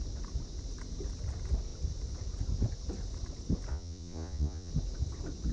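Wind buffeting the microphone in a small boat, with small waves slapping and knocking irregularly against the hull and a steady high hiss in the background.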